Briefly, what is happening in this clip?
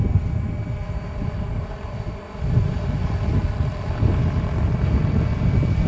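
Electric MD500-scale RC model helicopter flying with a heavy cross slung beneath it: a steady high whine from the motor and drive, with several tones, over an uneven low rumble from the rotors that swells and fades.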